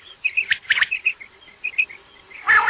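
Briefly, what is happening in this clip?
Common quail calling over and over: quick runs of short, sharp, high-pitched notes, with a few louder calls standing out and brief lulls between runs.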